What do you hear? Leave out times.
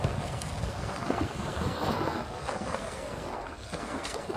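Wind buffeting the microphone, with small waves lapping at the lake's edge and a few light knocks and rustles from the camera being carried along the bank.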